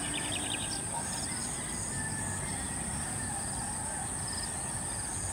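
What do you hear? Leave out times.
Field insects chirring: a steady high-pitched buzz.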